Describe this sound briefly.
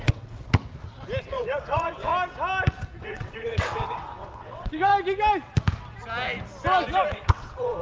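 Football players shouting and calling to each other during play.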